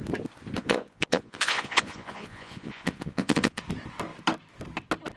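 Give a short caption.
Indistinct talk mixed with frequent sharp clicks and rustles close to the microphone as a string of plastic fairy lights is handled and hung on a post.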